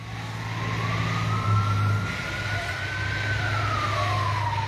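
Fire truck siren wailing in one slow rise and fall: it winds up for about three seconds, then winds down again near the end, over a steady low hum.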